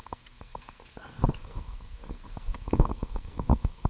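Irregular soft thumps, knocks and clicks of handling noise as the recording phone is moved about, the heaviest about one and a half seconds in and again near the end.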